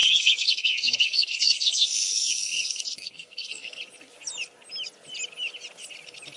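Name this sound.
birds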